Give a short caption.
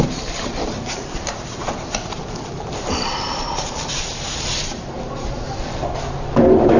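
Cardboard TV box being handled and its white plastic packing pulled out.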